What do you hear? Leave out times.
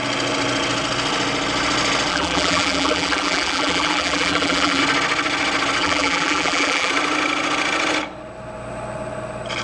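A spindle gouge cutting a tenon on a rough-turned bowl blank spinning on a wood lathe at 850 RPM: a steady cutting hiss over the lathe's hum.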